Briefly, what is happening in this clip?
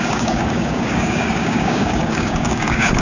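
Steady outdoor rushing noise from open air and water.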